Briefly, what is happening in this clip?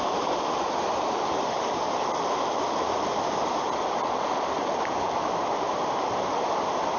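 Fast creek water rushing over a rocky whitewater riffle, a steady loud rush from a stream swollen by recent rain.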